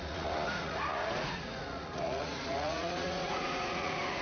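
Chainsaw revving in several quick upward bursts, then held at a steady high pitch near the end.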